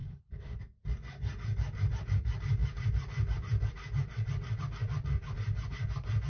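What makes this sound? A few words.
saw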